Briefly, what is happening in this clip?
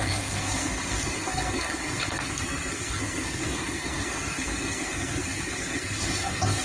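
A few light clicks and taps from a steel puttu tube as ragi flour and grated coconut are spooned and packed into it.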